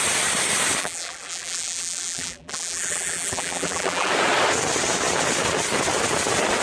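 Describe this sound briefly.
Powermax 45 plasma cutter cutting half-inch steel plate.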